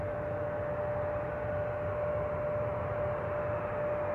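Four Progress D-18T turbofan engines of an Antonov An-124 on final approach: a steady jet noise with one constant tone held through it.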